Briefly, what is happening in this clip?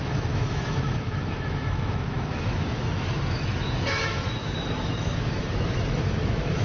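Street traffic of motorbikes and small trucks running steadily, with horns tooting.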